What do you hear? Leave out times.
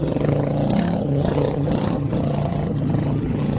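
Vintage trials motorcycle engine revving up and down again and again as the rider works the throttle at low speed, with a few sharp knocks along the way.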